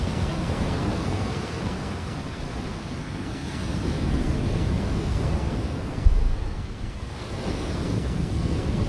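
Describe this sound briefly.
Sea waves breaking on the shore in stormy weather.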